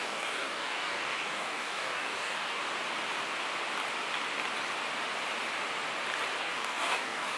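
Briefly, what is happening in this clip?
Steady rush of river water flowing over a shallow, rocky bed, an even hiss. A couple of brief clicks sound over it.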